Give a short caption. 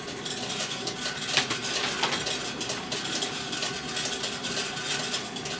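Korean rice popping machine (ppongtwigi) running steadily, its motor turning the sealed grain drum with a light rattle.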